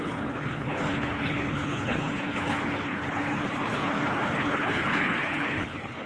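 Car driving along a city street: steady road and engine noise with a low hum, dropping suddenly to a quieter level about five and a half seconds in.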